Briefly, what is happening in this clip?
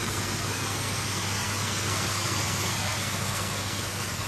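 Koi pond pumps and filtration running: a steady low hum over an even rushing noise.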